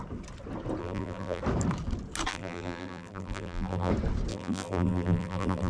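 Water slapping the hull of a small boat in the wind, with the irregular knocks and scrapes of a knife cutting fresh squid on the bait board.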